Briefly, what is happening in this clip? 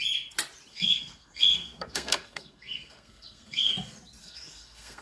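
Caged canaries giving short chirping calls, many of them at irregular intervals, with a few sharp clicks and knocks in between.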